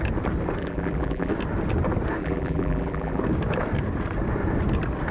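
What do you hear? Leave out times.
Wind buffeting the microphone: a continuous, uneven low rumble with a few faint clicks.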